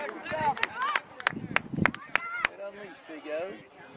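Voices shouting across an outdoor soccer field, with a run of about eight sharp hand claps, roughly three a second, starting about a second in.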